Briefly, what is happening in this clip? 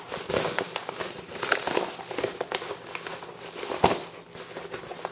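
Packaging being handled and opened by hand: irregular rustling, crinkling and clicks.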